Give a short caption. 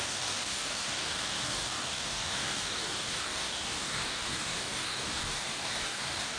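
Waterfall pouring over a rock ledge: a steady rush of falling water.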